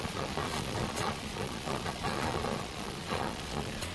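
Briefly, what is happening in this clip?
Gas welding torch flame hissing steadily on a motorcycle silencer, with irregular sharp crackles and snaps as the filler rod melts into the joint and throws sparks.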